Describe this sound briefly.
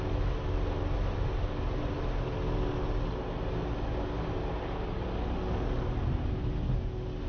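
Semi truck on the road: steady engine drone and low road rumble.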